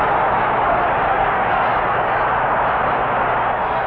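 Steady hiss from an old archival film soundtrack, with a faint low hum, even and unchanging throughout.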